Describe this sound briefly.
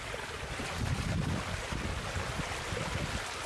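Moving water, with wind buffeting the microphone in irregular low gusts.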